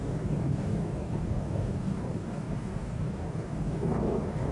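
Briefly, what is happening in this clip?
Thunder rumbling over steady rain in a summer storm.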